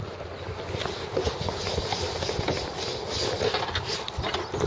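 Handling noise from a camera being moved about: rustling over a steady hiss, with scattered small clicks and knocks.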